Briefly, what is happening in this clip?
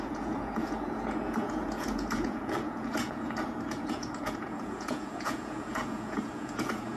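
Fire crackling.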